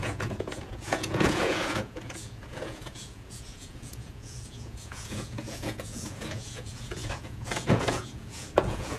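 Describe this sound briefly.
Packaging being handled during an unboxing: a cardboard box and a clear plastic display case are moved and opened, giving irregular clicks, taps and short rustles.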